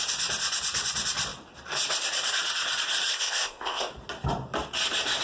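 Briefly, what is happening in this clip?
A small wooden piece sanded by hand with sandpaper, a steady rapid back-and-forth rasping that stops briefly a few times.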